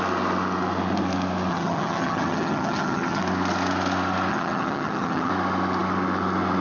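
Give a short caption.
Snapper XD 82-volt cordless electric lawn mower running steadily as it cuts grass and dry leaves: a constant motor and blade hum with scattered light ticks.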